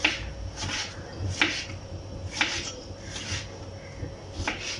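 Kitchen knife slicing a tomato on a plastic cutting board: about six sharp, irregularly spaced taps as the blade cuts through and meets the board.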